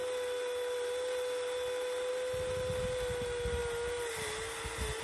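Electric motor of a Huina RC excavator whining steadily as it works the arm, its pitch dipping slightly near the end as it takes load. A low crackle joins from about halfway through.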